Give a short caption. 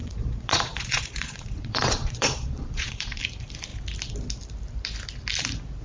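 White glue squirted out of a squeezed rubber balloon through a small nozzle, wet spluttering squirts as glue and air push out.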